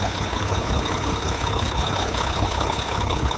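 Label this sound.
diesel engine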